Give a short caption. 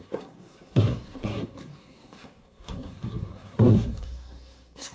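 A few thuds and knocks of wood being handled and set down.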